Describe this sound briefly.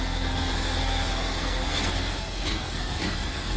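Diesel engine of a DAF CF recovery truck idling steadily at close range.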